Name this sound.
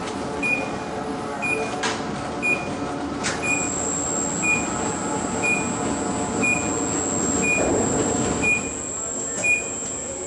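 bench handling machine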